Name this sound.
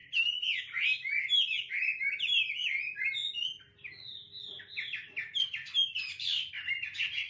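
hwamei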